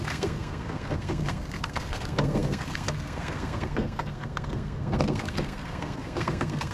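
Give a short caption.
Eight-oared rowing shell paddling lightly: water rushing along the hull, with repeated knocks of the oars and splashes of the blades.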